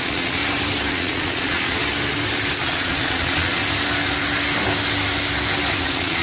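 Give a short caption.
Mixed vegetables frying in a steel kadai of spiced oil, stirred with a spatula: a steady sizzling hiss, with a faint steady low hum underneath.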